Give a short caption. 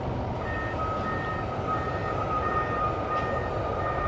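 Airbus A320 jet engines on the landing rollout, a steady roar that eases as the airliner slows.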